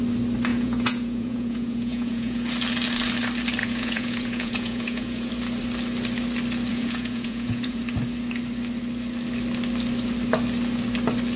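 Green beans and sliced red onion sizzling in hot oil in a nonstick frying pan, the sizzle growing louder about two and a half seconds in, with scattered light clicks. A steady low hum runs underneath.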